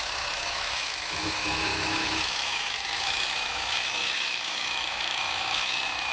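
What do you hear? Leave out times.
Electric fillet knife running steadily as it cuts a fillet from a sucker, a continuous buzz with a high motor whine that wavers slightly in pitch.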